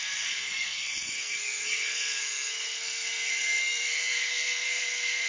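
Corded electric power tool running steadily under the car while the exhaust is being taken off. Its motor pitch dips briefly under load about a second in.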